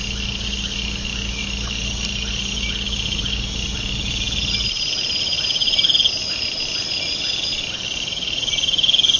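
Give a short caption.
Night insects, crickets, chirping in a regular repeating pattern, over a steady faint hum.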